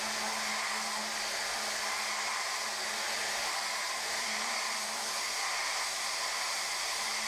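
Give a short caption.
Okuma GENOS M560-V vertical machining center hard-milling S7 tool steel hardened to 56 Rc. The 15,000 rpm spindle and small end mill make a steady high whir and hiss as they take a Z-level roughing pass with 0.002" stock left.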